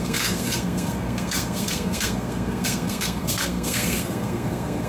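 Soft, irregular scratching and clicking of cooking at the stove, a dozen or so short scrapes and taps of utensils or a spice container, over a steady low hum from the air conditioner.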